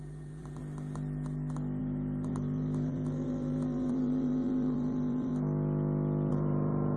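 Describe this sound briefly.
Car-audio subwoofer playing a 50 Hz test tone.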